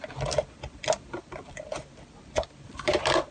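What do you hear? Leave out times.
Cardstock and patterned paper being handled, pressed together and rubbed along an edge on a craft mat: scattered rustles, scrapes and light taps, louder in a few short spells.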